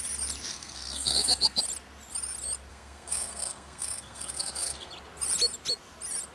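Common chaffinch nestlings begging at the nest: thin, very high-pitched squeaks repeated in quick clusters, with a short lull about two and a half seconds in.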